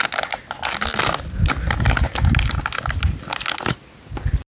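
Plastic food packet crinkling and crackling as it is handled and torn open: a quick run of sharp, crisp rustles that cuts off suddenly near the end.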